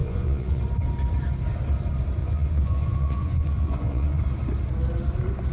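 Horse hooves on sand arena footing, over a steady low rumble, with two sharper knocks.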